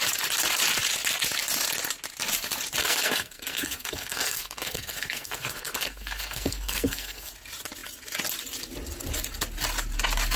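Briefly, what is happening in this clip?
Crinkling of a red metallic foil gift bag as gloved hands gather its neck and tie it shut with gold ribbon, in uneven spells of rustling and crackling.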